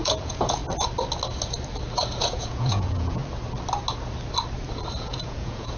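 Scattered light clicks and taps of small craft supplies being handled and set down on a cutting mat, the sharpest about a quarter second in, over a faint steady low hum.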